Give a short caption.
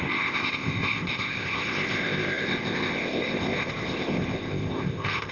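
Several racing quad (ATV) engines running together at a race start line, loud and steady.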